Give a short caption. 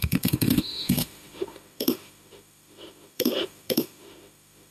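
Computer keyboard typing and mouse clicks: scattered single clicks and short runs of key presses, separated by pauses.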